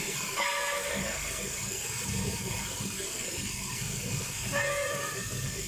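Hanger-type shot blasting machine running: a steady loud hiss over a low rumble. A short pitched tone sounds twice, about half a second in and again about four seconds later.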